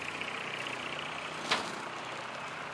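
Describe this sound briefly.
TYM compact utility tractor's diesel engine running steadily under load, driving a rotary cutter through tall grass.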